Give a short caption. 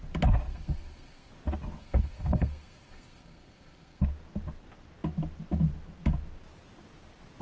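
Needle-nose pliers prying old rubber tires off the steel wheel hubs of a vintage Tonka toy truck: handling rumble and rubbery squeaks, broken by sharp clicks and knocks of the pliers against the metal hubs several times.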